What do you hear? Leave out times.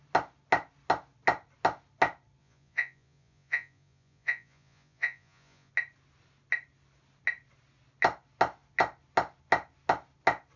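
Drumsticks playing even eighth-note strokes on a rubber practice pad, eight on each hand, over a metronome clicking at 80 beats a minute.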